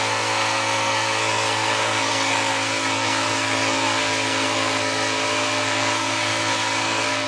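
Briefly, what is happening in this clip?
A John Deere lawn tractor's engine running at a steady high speed.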